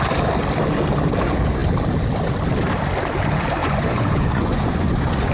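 Wind buffeting the microphone in a steady rumble, with small waves lapping against a rocky shoreline.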